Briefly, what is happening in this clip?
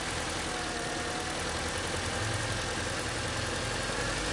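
2001 Honda Civic engine idling, heard up close in the engine bay, with a steady hum and some wavering higher tones.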